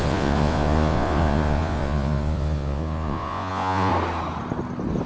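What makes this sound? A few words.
truck engine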